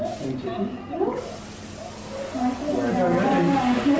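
Dental air-water syringe blowing air, the 'tooth dryer': a short puff near the start, then a steady hiss of air from about one and a half seconds in.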